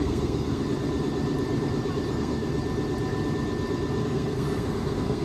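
Steady low hum of electric commuter trains standing at a platform with their onboard equipment running, with faint steady whines above it.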